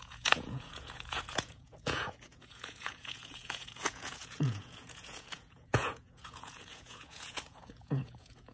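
Packaging of a dog treat being torn open and handled: irregular crinkling and crackling, with a few sharper, louder snaps.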